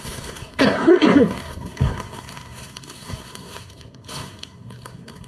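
Clear plastic packaging crinkling as it is handled and unwrapped. A short, loud vocal sound from the person comes about a second in, and a dull thump follows at about two seconds.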